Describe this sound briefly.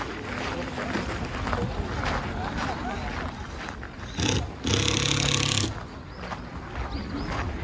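Outdoor ambience of people talking in the background over footsteps crunching on gravel.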